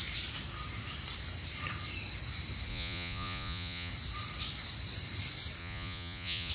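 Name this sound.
insects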